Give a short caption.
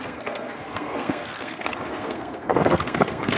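Mountain bike rolling fast down a rough dirt and gravel trail: steady tyre noise over loose stones.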